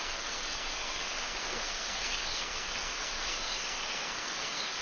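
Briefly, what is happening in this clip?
Steady rushing of river water, with faint short high chirps now and then.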